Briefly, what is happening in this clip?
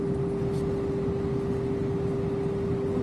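Airbus A319 cabin noise from a window seat over the wing on descent: a steady rush of engines and airflow with a constant hum tone.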